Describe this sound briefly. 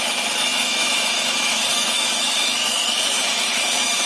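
Gekon Mikro belt grinder running, its sanding belt grinding a flat metal bar held against the contact wheel.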